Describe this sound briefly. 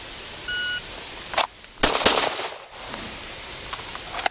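A shot timer's start beep.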